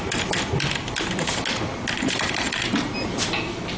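Typing on a computer keyboard: a string of quick, irregular key clicks.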